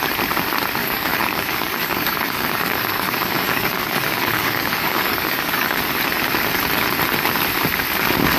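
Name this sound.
rain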